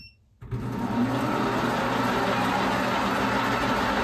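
Precision Matthews PM 1228 bench lathe switched on: about half a second in, the motor and spindle start, spin up, and then run at a steady speed with an aluminum bar turning in the three-jaw chuck. Nothing is being cut yet.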